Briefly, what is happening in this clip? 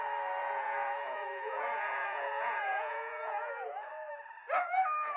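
Two huskies howling together in long, wavering howls, often overlapping at two different pitches.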